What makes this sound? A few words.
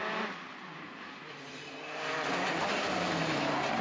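rally car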